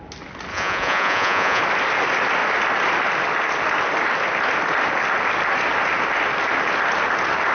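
Audience applauding, swelling in during the first second and then holding steady.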